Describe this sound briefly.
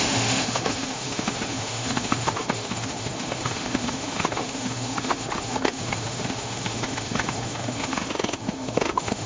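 Fried rice sizzling in a hot frying pan as it is stirred with a spatula, just after soy sauce has gone in.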